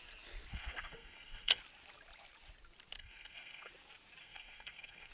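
Small fishing boat on a lake: scattered knocks and low thuds of gear and water against the hull, with one sharp click about one and a half seconds in.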